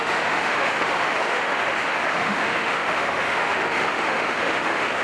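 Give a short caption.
Concert audience applauding.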